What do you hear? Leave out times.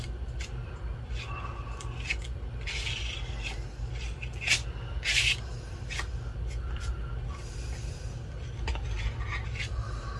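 Texture paste being smeared and scraped across a stencil on paper: irregular short scraping and rubbing strokes.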